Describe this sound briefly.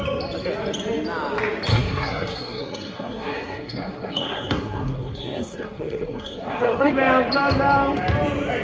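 Live basketball play on a hardwood gym court: the ball bouncing, short high sneaker squeaks, and voices calling out, all echoing in the large gym.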